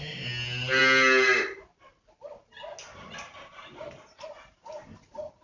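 A long, low animal call lasting about a second and a half, followed by a run of short, soft calls.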